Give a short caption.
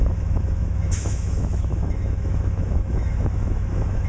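Amtrak Superliner bi-level passenger cars rolling past.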